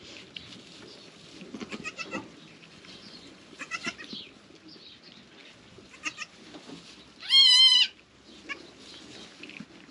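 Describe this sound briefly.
Newborn goat kids bleating: a few short, faint cries.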